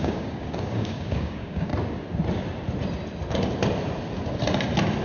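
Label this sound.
horse hooves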